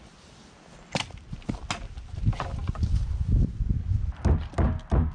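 A pair of Condor Viking machetes chopping into a target on a stand: a run of sharp chop impacts, a few spaced out at first, then a quicker cluster in the second half, with a low rumble beneath them.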